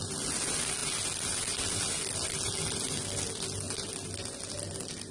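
Hot oil tempering with mustard seeds, urad dal and curry leaves sizzling and crackling as it hits the cool ground chutney. It swells about half a second in, fades slowly, and cuts off abruptly just before the end.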